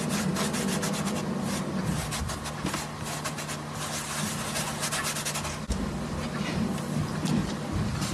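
Fingertip rubbing gold pigment powder into the surface of a block of dark slime: a faint, fine scratching, with a couple of louder soft squishes near the end as fingers press into the slime.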